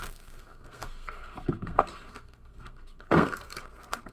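Trading-card pack wrapper crinkling and cards being handled, a soft scattered rustling with a louder rustle a little over three seconds in.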